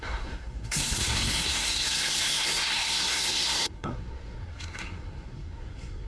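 Loud, steady hiss of a pressurised jet in a suspension workshop, starting sharply about a second in and cutting off abruptly about three seconds later, with a fainter short hiss just before it and a couple of brief puffs afterwards.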